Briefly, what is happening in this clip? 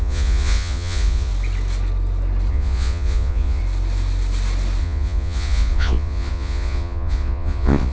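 A steady low rumble under a shifting hiss, with a few short faint knocks.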